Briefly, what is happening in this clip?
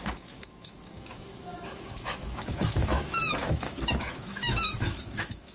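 Beagle puppy at play with a toy.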